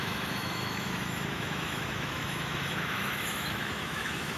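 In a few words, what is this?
road traffic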